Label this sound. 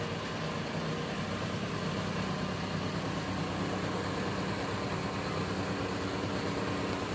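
jumping-jack rammer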